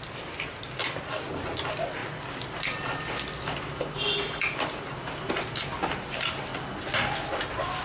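Close-miked eating sounds: crispy fried chicken being torn apart by gloved hands and chewed, with irregular small crunches, clicks and mouth noises.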